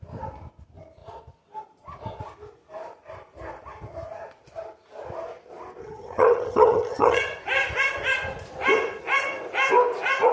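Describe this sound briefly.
Dogs vocalising.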